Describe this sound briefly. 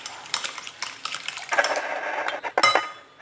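A plastic wire whisk beating eggs with sugar in a glass bowl.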